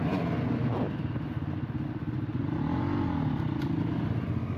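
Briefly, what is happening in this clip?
Several enduro dirt bike engines revving unevenly under load on a steep climb, the pitch rising and falling with each burst of throttle.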